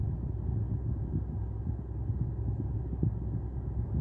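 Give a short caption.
Low, steady rumble of a car idling, heard from inside its cabin.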